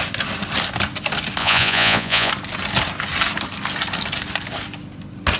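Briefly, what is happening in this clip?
Aluminium foil crinkling and rustling in irregular bursts as it is handled and folded around a cooked beef rib roast, over a low steady hum.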